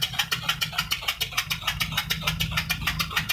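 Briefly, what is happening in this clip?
Homemade miniature steam engine running steadily and spinning its large flywheel: a quick, even ticking.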